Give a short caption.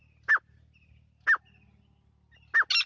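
Grey francolin (teetar) calling.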